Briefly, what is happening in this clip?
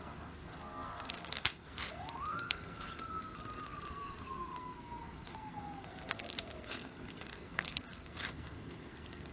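Tan floam slime with foam beads being stretched and squeezed by hand, giving irregular sticky clicks, pops and crunches.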